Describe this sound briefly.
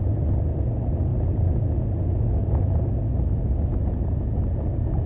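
Concrete mixer truck's diesel engine running with a steady low rumble.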